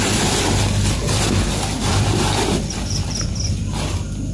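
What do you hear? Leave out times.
Hands kneading and pressing soft pitha dough on a stainless-steel tray.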